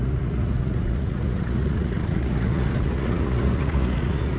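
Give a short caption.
Street traffic with a passenger jeepney's diesel engine running close by, a steady low rumble, and people's voices in the background.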